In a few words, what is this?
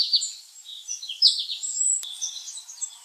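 songbird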